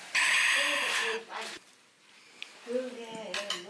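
A person slurping broth from a bowl: one loud sip lasting about a second, then a shorter, softer one.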